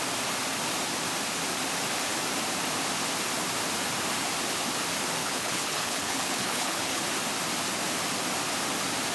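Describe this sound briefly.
A forest stream cascading over rocks: a steady, even rush of white water.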